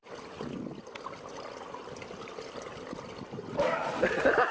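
Swimming-pool water splashing and sloshing. Near the end a person breaks into quick, repeated laughter.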